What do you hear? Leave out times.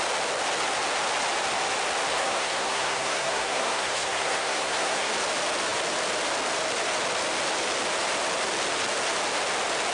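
Steady rush of wind and road noise on an electric racing motorcycle at track speed, with no engine sound and a faint whine that wavers slightly in pitch.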